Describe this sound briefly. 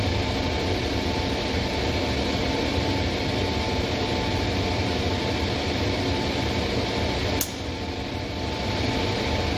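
Steady drone of an electric fan or blower running, with a constant hum tone, unchanging throughout.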